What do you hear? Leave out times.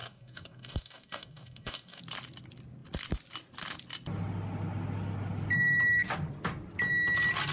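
Microwave oven running with a steady low hum.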